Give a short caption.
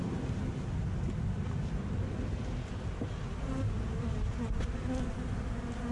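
Honey bees buzzing steadily around an opened hive.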